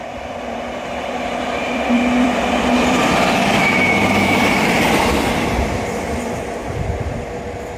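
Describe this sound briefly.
A train passing close by on the railway line.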